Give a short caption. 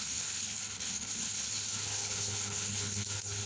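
Steady hiss with a low hum underneath: a live-stream microphone's background noise.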